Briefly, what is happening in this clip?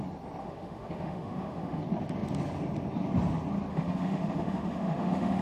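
Steady mechanical rumble of a gondola cableway running, with a few sharp clacks.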